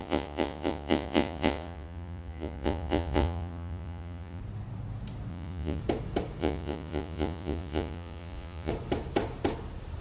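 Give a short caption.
Hammer tapping on the metal at the top of a Herculite glass door.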